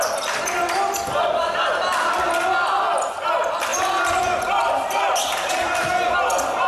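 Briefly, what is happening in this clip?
Futsal ball being kicked and bouncing on a wooden sports-hall floor, sharp knocks echoing in the hall, under continual shouting and calling voices.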